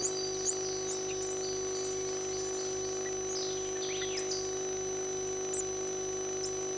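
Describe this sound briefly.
Nestlings in a prothonotary warbler nest parasitized by a brown-headed cowbird begging as the adult warbler feeds them.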